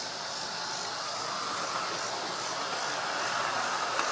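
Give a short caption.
G-scale garden railway train rolling along its track, heard from a camera riding on it: a steady rushing hiss.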